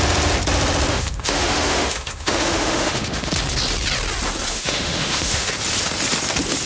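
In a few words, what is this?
machine gun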